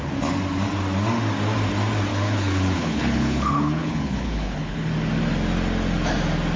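Lifted off-road Mazda Miata's engine running as the car drives in slowly. The engine note shifts and drops about two and a half to three and a half seconds in, then holds at a steady low pitch.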